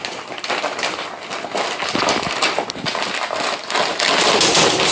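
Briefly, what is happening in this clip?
Pit bull puppies play-fighting, with a near-continuous crackling and rustling broken by sharp scratches and knocks.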